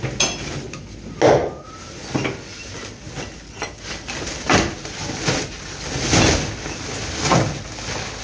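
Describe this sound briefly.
Large woven plastic debris sacks rustling and crackling as they are handled and stuffed with demolition rubble, with irregular knocks and crunches from the debris going in.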